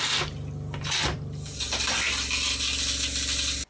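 RV toilet flushing with pink antifreeze: a rush of water at the start and again about a second in, then a steady spray into the bowl over the steady hum of the 12-volt water pump. It cuts off suddenly near the end.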